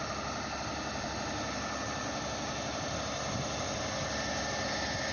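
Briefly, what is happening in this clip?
Heavy wrecker tow truck's diesel engine running steadily.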